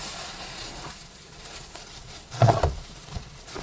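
Large foam car sponges squeezed by rubber-gloved hands in a basin of sudsy Dettol solution: a faint fizz of suds at first, then two loud wet squelches close together about two and a half seconds in, and smaller ones near the end.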